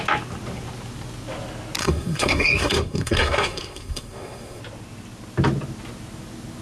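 Knocks and clatter of wooden cabin fittings being handled in a small boat cabin, with a short squeak in the middle and single knocks near the end.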